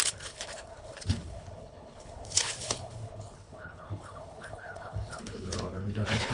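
Clicks and light knocks from a folding rule being handled and laid on a plywood board, then a short scratchy pencil stroke marking the board about two seconds in. A man's voice mutters near the end.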